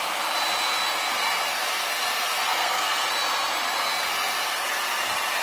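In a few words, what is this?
sander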